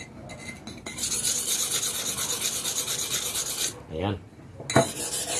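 A steel hand-plane blade rubbed back and forth on a sharpening stone in quick, even strokes, honing its edge. The scraping starts about a second in and stops just before four seconds, followed by a single click about five seconds in.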